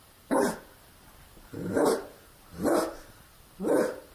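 A woman imitating a dog's bark with her own voice: four short, sharp barks about a second apart.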